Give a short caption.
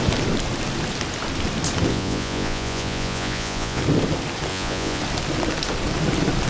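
Steady rain falling through a forest, with scattered drops ticking nearby.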